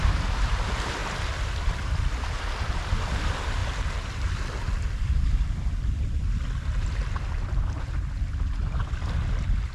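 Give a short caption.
Water splashing and sloshing at the muddy edge as a big conger eel, held in the shallows to recover before release, kicks and thrashes.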